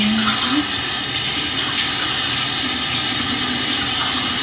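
Water running steadily from a kitchen tap, after a couple of sharp clicks at the start.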